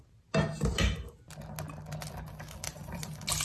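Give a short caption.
Cooking at a stove.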